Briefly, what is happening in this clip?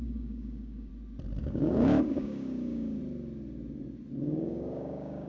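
2015–2017 Ford Mustang GT's 5.0 L V8 revving through its stock exhaust, several throttle blips with the pitch falling back after each.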